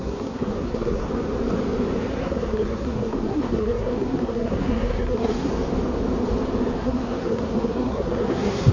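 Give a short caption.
Honey bees buzzing in an open hive, a dense steady hum of the whole colony that grows a little louder as the frames are worked.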